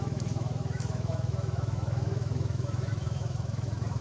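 A nearby engine running with a low, steady drone that eases off just after the end, with people's voices talking in the background.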